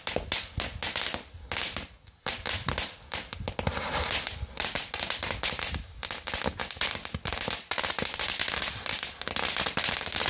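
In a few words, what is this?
firecrackers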